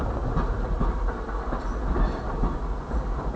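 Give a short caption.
Freight train rolling past: the cars' wheels clatter over the rail joints with a steady low rumble, heard through the windshield of a car.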